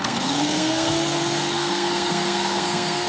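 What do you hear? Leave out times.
Electric spice grinder jar on a blender motor base grinding whole spices (cloves, black cumin, nutmeg, mace, cinnamon and green cardamom) to powder.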